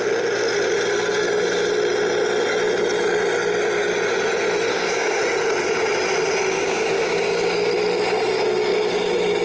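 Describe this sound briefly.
1/16-scale radio-controlled model tanks running: a steady whine from their electric gear motors, with the tracks scraping and rattling.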